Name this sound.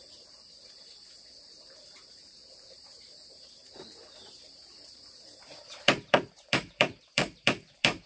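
chopping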